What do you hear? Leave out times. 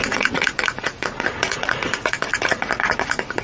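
Thin metal stirring rod scraping and tapping against the inside of a small plastic cup while thick gold paint is mixed: a fast, irregular run of faint clicks and scrapes.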